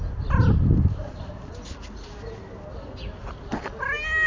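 Tuxedo cat meowing: a short, falling meow about half a second in, over a low rumble, then a longer, louder meow near the end.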